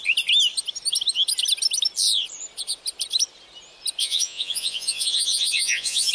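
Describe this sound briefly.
Several songbirds singing: quick chirps, rapid trills and repeated-note phrases that come in bursts with short pauses, over a faint steady background hiss.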